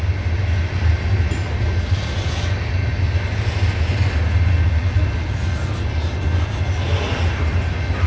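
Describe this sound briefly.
CSX coal train's hopper cars rolling past close by: a steady, heavy low rumble of wheels on rail.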